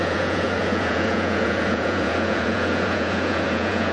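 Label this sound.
machinery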